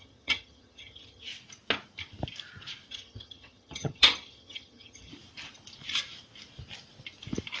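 Stiff horse gram flour dough kneaded by hand in a steel plate: irregular squelches, slaps and light knocks against the metal. The loudest is a sharp slap about four seconds in.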